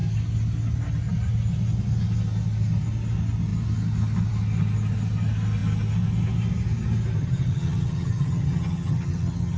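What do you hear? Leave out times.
Heavy diesel engine of forestry equipment running steadily, a low even drone with no clear knocks or cutting.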